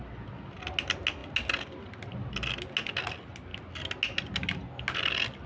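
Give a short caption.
Hard slate pencil sticks and broken pieces clicking and clattering against each other and the plastic bowl as hands pick through them, with some light scraping. Irregular sharp clicks.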